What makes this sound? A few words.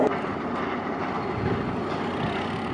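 steam train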